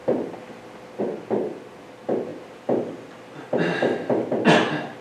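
Stylus tapping and scraping on the glass of an interactive touchscreen display as words are written: a string of short taps, spaced out at first, then coming quicker and busier in the last two seconds.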